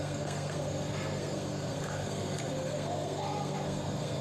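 Hot milk poured from a steel pan into a glass tumbler, a faint trickle over a steady low hum.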